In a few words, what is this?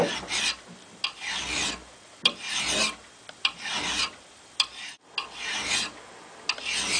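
metal file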